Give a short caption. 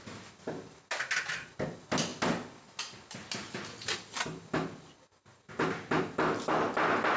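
Irregular knocks and clattering from hand work on plywood practice boards, as lengths of plastic wiring trunking are pressed and fitted onto the wood.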